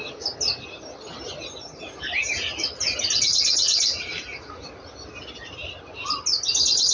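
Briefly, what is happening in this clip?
Small birds chirping.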